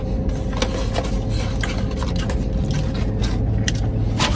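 Scattered small clicks and rustles of someone chewing French fries and handling food packaging, over a steady low hum inside a parked car.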